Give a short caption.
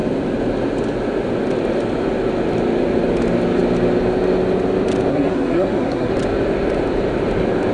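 Car engine and road noise heard inside the car's cabin as the car speeds up a freeway on-ramp. The engine note climbs slowly and the sound grows gradually louder.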